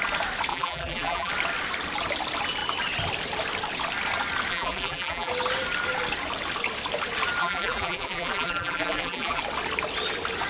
Soundscapes > Nature
Woodlands Europe Spring Small Stream
A subtle and calm recording of a woodland stream in Europe featuring birdsong and trees blowing in the wind.